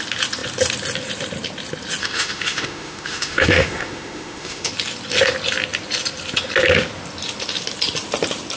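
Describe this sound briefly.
A porcupine chewing and cracking seeds: a long run of faint, quick, crisp clicks and crunches.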